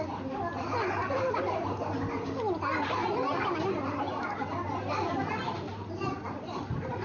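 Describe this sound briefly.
Children's voices, children playing and talking, with a steady low hum underneath.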